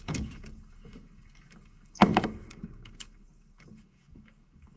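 Knocks and thumps of feet and gear against a jon boat's deck and hull, one near the start and the loudest about two seconds in, followed by a few lighter taps.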